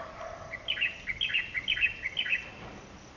大鳥溪, Daniao, Dawu Township - On the dry river
In the valley area, Bird call, Dog barking, traffic sound, On the dry river
Zoom H2n MS+XY